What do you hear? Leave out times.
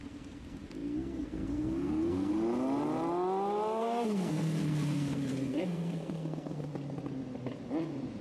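Yamaha R1 sport bike's inline-four engine being ridden hard, revving up through the gears with its pitch climbing and dropping at each shift. In between it runs at a steady pitch with a few short throttle blips.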